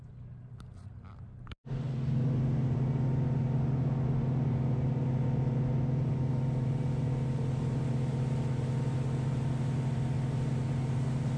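Motorboat engine running at steady cruising speed: a loud, even drone with a rush of wind and water. About one and a half seconds in it starts abruptly after a short break, before which a quieter low engine rumble is heard.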